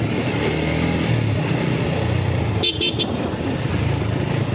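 TVS Apache motorcycle engine running steadily while riding, with a brief horn toot of a few quick beeps about three seconds in.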